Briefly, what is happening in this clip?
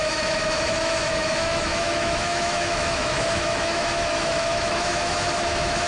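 Small electric motor and propeller of an MB Epic Mini RC plane, heard through its onboard camera.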